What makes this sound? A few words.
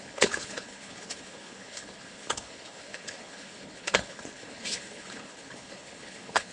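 water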